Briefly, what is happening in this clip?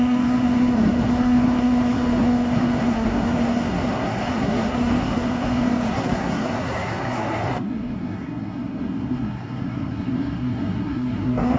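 New Holland FX40 forage harvester running under load while chopping standing maize: engine and cutterhead make a steady, loud drone with a held tone, and a tractor engine runs alongside.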